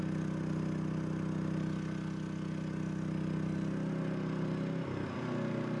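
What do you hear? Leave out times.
Champion 3400-watt inverter generator's small engine running steadily under load.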